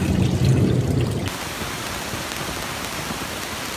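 Water splashing into an IBC aquaponics fish tank, a steady rushing hiss, with a low rumble over the first second and a half.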